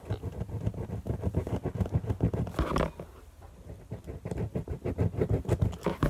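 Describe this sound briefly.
Fingernail tapping and scratching on a smooth, hard, rounded object: a fast run of close clicks and scrapes.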